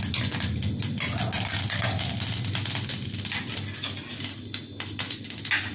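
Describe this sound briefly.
Cumin seeds sizzling and crackling in hot oil in a frying pan.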